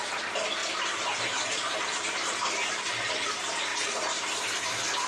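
Aquarium aeration bubbling steadily, a dense stream of fine bubbles rising and breaking at the water surface, with a faint steady hum underneath.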